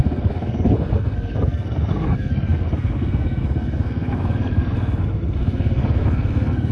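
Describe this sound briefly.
Farm bike engine running at a steady pace while riding across a paddock, with wind rushing over the microphone.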